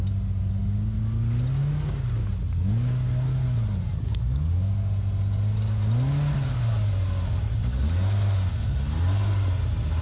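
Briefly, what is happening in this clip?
Off-road vehicle engine running under load.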